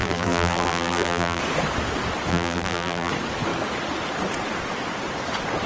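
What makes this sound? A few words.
creek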